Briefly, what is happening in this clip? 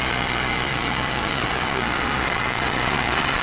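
Ducati Scrambler Sixty2's air-cooled L-twin engine running steadily under way, with a haze of wind and road noise on the onboard microphone.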